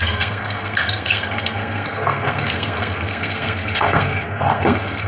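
Hot oil with a pinch of asafoetida (hing) sizzling faintly in an iron kadhai on a gas burner, a steady hiss. A few light knocks about three and a half seconds in.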